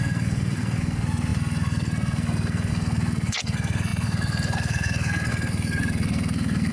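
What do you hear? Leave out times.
BMW R 1250 GS Adventure's boxer twin engine idling steadily.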